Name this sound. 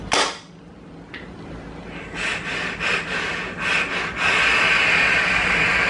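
vape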